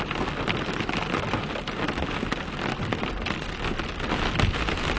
Soundscapes > Nature
Driving in Rain & Hail Wipers
Sound of rain and hail from inside a minivan while driving. Shower stops at end of recording. Sound of wiper blades. Zoom H4N Silver Jack, Colorado
hail, weather